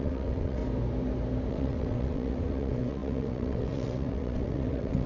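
Steady low hum of running kitchen equipment, with a couple of constant tones in it. A towel swipes across the wooden cutting board about four seconds in, and there is a single light knock near the end.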